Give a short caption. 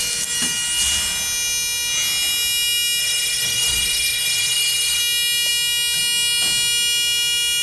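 Otis elevator car's buzzer sounding one steady, loud tone while the car door slides shut, with a few short knocks along the way.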